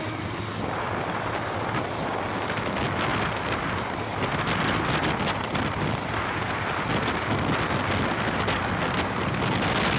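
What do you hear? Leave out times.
Heavy wind buffeting on the microphone of a moving motorbike, mixed with road and running noise, while a diesel-hauled train runs alongside.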